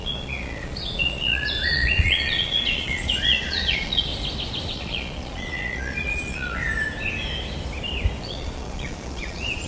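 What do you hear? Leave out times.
Songbirds singing, with many short chirps, trills and gliding phrases overlapping in bursts, over a quiet low rumble.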